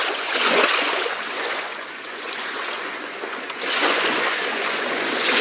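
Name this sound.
waves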